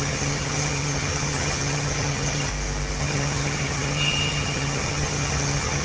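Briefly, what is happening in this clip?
A steady low hum with hiss underneath, unchanging throughout.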